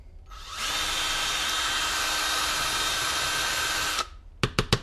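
Cordless drill boring into a black plastic bracket: the motor spins up about half a second in, runs with a steady whine for about three and a half seconds, then stops. A few sharp clicks follow near the end.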